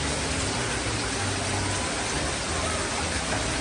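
Steady rush and splash of water falling from a small waterfall into a pond.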